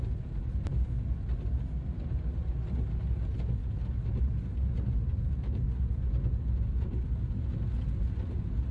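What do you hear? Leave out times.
Steady low rumble of a car's engine and tyres, heard from inside the cabin as it rolls slowly over wet pavement.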